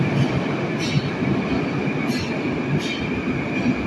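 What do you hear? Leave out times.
Moscow Metro train running out of the station into the tunnel.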